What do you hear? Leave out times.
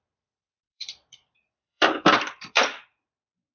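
Hand tools being handled in a workshop: a few short clicks and clanks.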